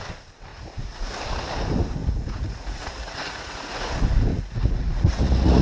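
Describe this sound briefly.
Wind buffeting a first-person camera's microphone while skiing downhill, mixed with the hiss and scrape of skis over firm snow.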